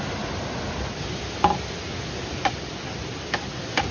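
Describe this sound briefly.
Rushing mountain stream running over rocks.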